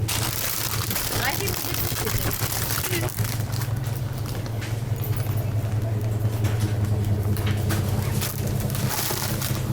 refrath, lustheide, supermarkt
mittags, betrieb an kasse im supermarkt
soundmap nrw - social ambiences - sound in public spaces - in & outdoor nearfield recordings